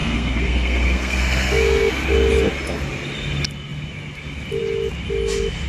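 Mobile phone on loudspeaker playing the ringback tone of an outgoing call: a double ring, two short beeps, heard twice about three seconds apart, over a low background rumble.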